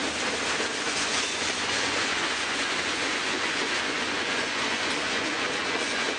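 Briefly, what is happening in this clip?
Freight train cars rolling past at close range, a steady loud rumble with steel wheels clicking over the rail joints.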